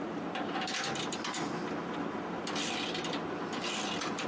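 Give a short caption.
A wrench tightening the nut and bolt on a steel sunshade mounting bracket, with scattered metallic clicks and clinks in short clusters over a steady background noise.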